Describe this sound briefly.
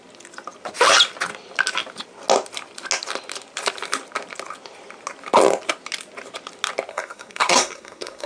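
Flarp noise putty squelching as fingers press and squish it into its plastic toilet-shaped container: several short, sudden wet squelches.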